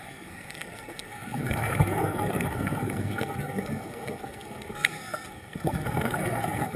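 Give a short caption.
A scuba diver breathing through a regulator, heard underwater.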